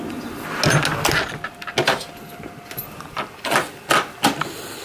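A series of about nine irregular knocks and clicks, uneven in spacing. The sound cuts off abruptly near the end.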